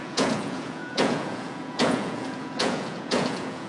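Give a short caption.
Motorum 2044 CNC turret punch press punching sheet metal.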